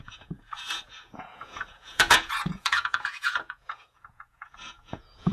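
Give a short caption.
Metal pliers clicking, knocking and scraping against the hard plastic of a 1988 Cobra BUGG toy vehicle as the peg joints of a gun turret mount are squeezed and worked loose.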